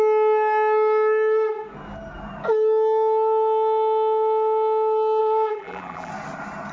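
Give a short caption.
Conch shell (shankha) blown in long, steady, single-pitched blasts with short breaks between, sounded to mark an auspicious moment of a Hindu home ritual. The last blast starts with a slight downward slide in pitch.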